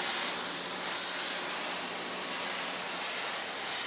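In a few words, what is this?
pressure washer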